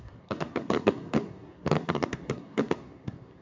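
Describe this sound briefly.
Fireworks display of rockets launching and bursting.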